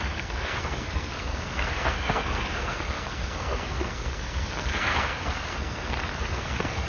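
Steady rush of sea water with a deep rumble beneath it, on an old, noisy film soundtrack.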